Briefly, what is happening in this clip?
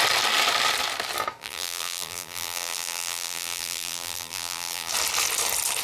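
Crunchy lava rock slime with a clear base being squeezed, pressed and stretched by hand, its embedded crunchy beads crackling and crunching.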